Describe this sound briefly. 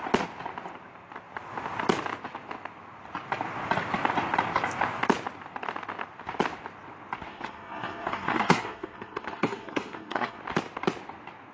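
Aerial fireworks bursting overhead: many sharp bangs, some in quick clusters, with several stretches of denser noise between the bangs as shells go off in rapid succession.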